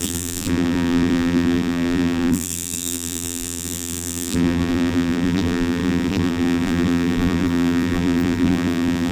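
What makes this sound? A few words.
paint spray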